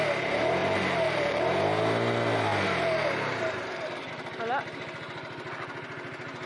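IMF scooter's four-stroke engine revved twice on the throttle while standing, its pitch rising and falling back each time, the second rev louder and longer, then settling back to a steady idle.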